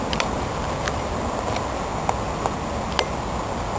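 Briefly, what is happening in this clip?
Steady outdoor hiss with a handful of short, sharp clicks.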